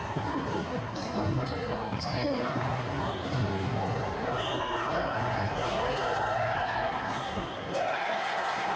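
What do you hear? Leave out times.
Basketball game play on a gym's hardwood court: a ball bounced and dribbled, sneakers squeaking in short high chirps, and a steady hubbub of spectators' and players' voices filling the hall.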